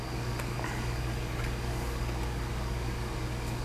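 Steady low hum with a faint hiss over it: background room noise.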